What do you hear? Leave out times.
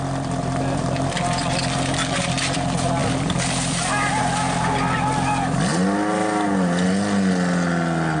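Portable fire pump engine running steadily at high revs.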